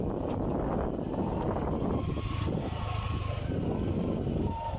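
Motorcycle running along the road at speed, its engine rumble mixed with wind and road noise on the microphone.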